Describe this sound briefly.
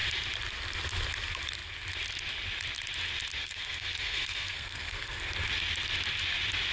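Heavy rain striking the GoPro camera as a dense crackling patter, over a steady low rumble from the moving scooter.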